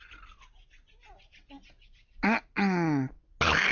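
A man's voice close to the microphone, not in words: after faint rustling and clicks, two short hums, the first rising and the second falling in pitch, then a loud, harsh burst of breath near the end.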